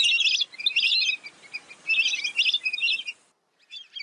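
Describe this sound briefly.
Flock of lesser whistling ducks calling: a dense, continuous stream of high, shrill whistled calls from several birds overlapping.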